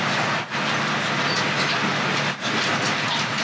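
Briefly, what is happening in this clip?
Resort Shirakami 'Buna' train, an HB-E300 series hybrid railcar, running just after departure and heard from inside the carriage: a steady rumble of running noise with a low hum.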